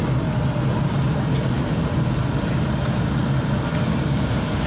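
Steady low rumble of jet engines and airflow heard inside an airliner cabin during the descent on approach.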